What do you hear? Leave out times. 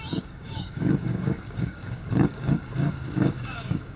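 A snorkeled mud ATV's engine runs steadily at low throttle as it crawls through deep mud water.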